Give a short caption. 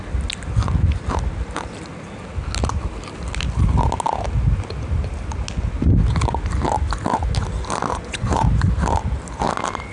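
Close-miked biting and crunching of a hard, brittle, dark grey substance: a run of sharp snaps as the teeth crack it.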